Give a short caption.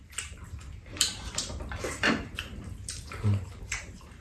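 Two people eating: spoons and chopsticks clicking and scraping against bowls and a pan, with slurps of soup.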